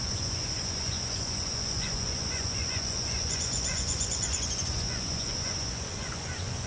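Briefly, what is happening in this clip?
Steady high-pitched chorus of crickets or other insects.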